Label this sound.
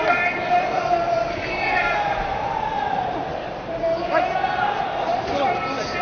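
shouting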